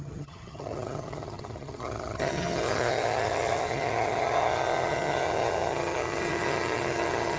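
Small two-stroke mini bike engine being ridden: a lighter rattling run at first, then about two and a half seconds in it jumps to a loud, steady, buzzing note at higher revs and holds there.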